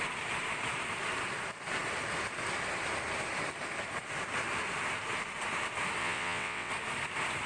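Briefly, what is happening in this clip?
Heavy rain falling steadily, an even, unbroken hiss of a downpour.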